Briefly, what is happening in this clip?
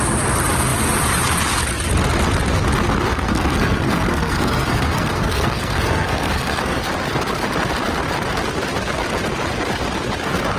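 On board a 42-foot Fountain Lightning speedboat at speed: rushing wind and water spray over the steady run of its three Mercury Racing big-block V8 engines.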